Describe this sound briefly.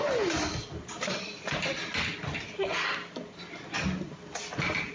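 A cloth wiping and rubbing across a whiteboard in quick, uneven strokes, with scattered light knocks and brief bits of children's voices.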